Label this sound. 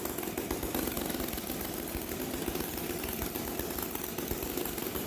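model aircraft engine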